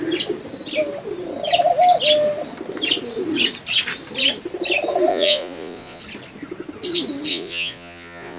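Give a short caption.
Domestic pigeons cooing, low warbling calls over and over, with many short high-pitched chirps.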